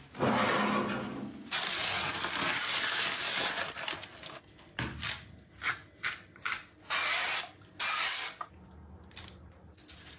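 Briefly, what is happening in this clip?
A run of kitchen food-preparation noises.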